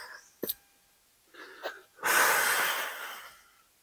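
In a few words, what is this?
breathing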